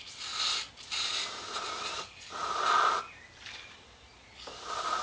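Aerosol can of spray starch hissing in several short bursts, then a pause of over a second before a last burst near the end.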